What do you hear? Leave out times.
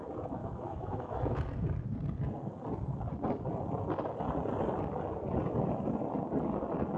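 Wind buffeting the microphone of a camera on a moving vehicle: a loud, continuous rumbling roar with irregular gusty surges.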